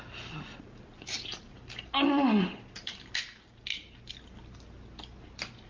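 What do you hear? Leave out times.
Snow crab leg shells cracking and snapping by hand, with sharp scattered clicks and chewing.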